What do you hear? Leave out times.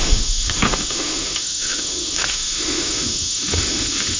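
Steady high-pitched drone of insects.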